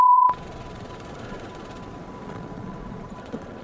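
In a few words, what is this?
censor bleep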